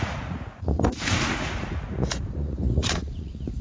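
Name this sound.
rifle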